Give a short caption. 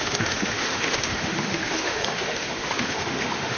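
Water lapping against the hull of a small fishing boat: an even wash of water sound dotted with many small ticks and splashes.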